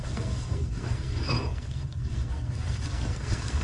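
Clothes on hangers being handled on a rack: fabric rustling and hangers shifting, over a steady low rumble.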